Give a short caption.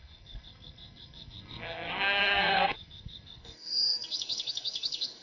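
Added farm ambience.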